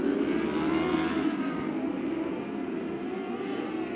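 A pack of lightning sprint cars racing on a dirt oval, several engines running hard together at once, their pitch rising about a second in as the cars accelerate.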